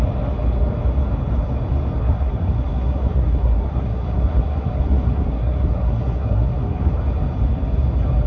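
Steady low rumble of a Chinese high-speed bullet train running at speed, heard inside the passenger car.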